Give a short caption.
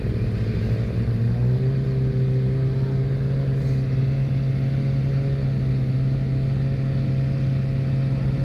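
Racing motorcycle engines on a start grid: idling.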